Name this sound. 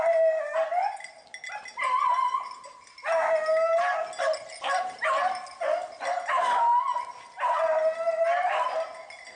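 beagle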